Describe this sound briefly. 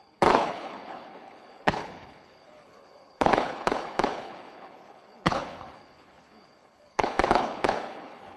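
A 1.75-inch roman candle firing shots that break into silver crossettes: about twenty sharp bangs, each trailing off.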